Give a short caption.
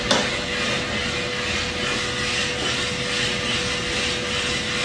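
1 kg gas-fired coffee roaster running mid-roast: a steady rushing noise of burner and fan with a steady hum tone.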